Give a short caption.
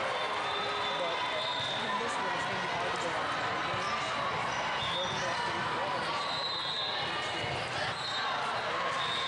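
Busy sports-hall din: many voices talking and calling over one another, with balls bouncing and being struck and brief high-pitched chirps scattered throughout, all echoing in a large hall.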